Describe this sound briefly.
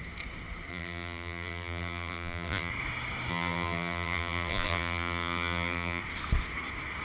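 UPPAbaby Vista stroller's wheels rolling along a concrete sidewalk.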